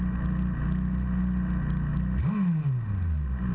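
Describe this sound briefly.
Drag-racing sport bike engine running steadily at a fast idle.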